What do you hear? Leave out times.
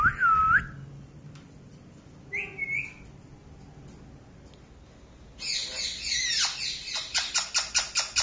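Ringneck parakeet calling: two short whistles early on.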